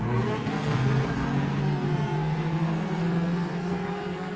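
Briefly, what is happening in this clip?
Several dirt-track race car engines running and revving as the cars circle the oval, their pitch rising and falling lap by lap.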